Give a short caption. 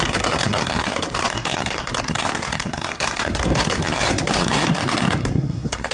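Brothers Pyrotechnics Humdinger fountain firework burning: a steady hiss of spraying sparks laced with dense crackling.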